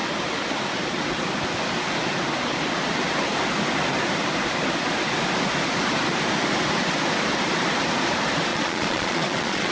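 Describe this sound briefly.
Steady wash of surf breaking on the beach, an even rushing noise with no distinct waves standing out.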